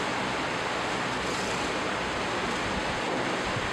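Steady, even hiss of background noise with no other events.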